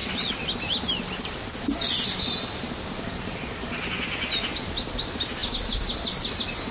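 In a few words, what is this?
bird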